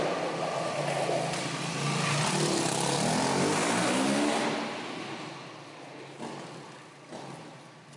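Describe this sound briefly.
Yamaha WR450F dirt bike's four-stroke single-cylinder engine revving hard in two long passes, its pitch rising and falling with the throttle and each pass ending in a loud full-throttle stretch, with a quieter lull in between.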